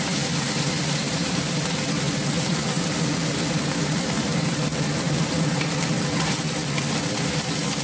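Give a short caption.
Chicken, pork and okra sizzling as they stir-fry in a wok, with a metal spatula stirring and scraping, over a steady low hum.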